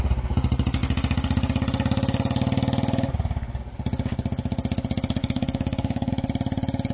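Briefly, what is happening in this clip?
Royal Enfield Bullet single-cylinder motorcycle pulling away and riding off.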